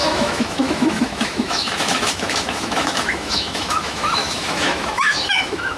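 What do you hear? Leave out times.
Young puppies whimpering and yelping.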